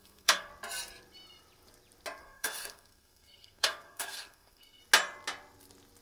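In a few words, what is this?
spatula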